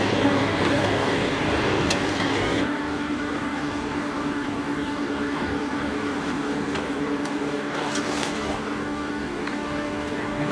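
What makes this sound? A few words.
engine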